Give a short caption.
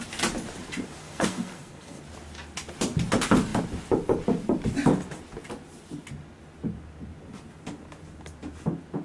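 Irregular knocks and clicks of things being handled at a bathroom medicine cabinet and shower curtain.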